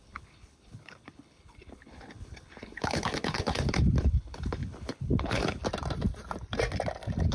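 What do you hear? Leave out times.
Hollow plastic toy eggs being handled and pried open on a stone floor.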